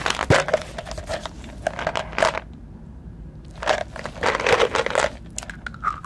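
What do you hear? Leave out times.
Close-miked crunching of candy being chewed: two bouts of loud, crisp crunches and clicks.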